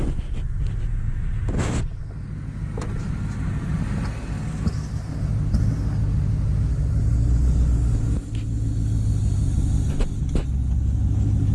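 Pickup truck engine idling with a steady low rumble, and a few short knocks along the way.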